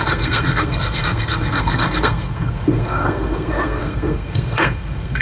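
Crayola metallic fine-tip felt marker scratching on plain paper, faint: quick back-and-forth strokes, about five a second, filling in a small square, then a softer stroke drawing a line, with a sharp click about four and a half seconds in.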